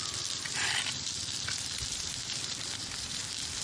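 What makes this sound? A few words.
frying meat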